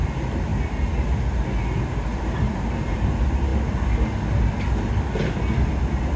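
Steady low rumble of outdoor background noise in an open shopping plaza.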